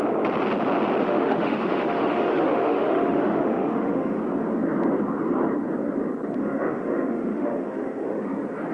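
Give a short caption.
Steady rushing noise of an F-111 jet's engines.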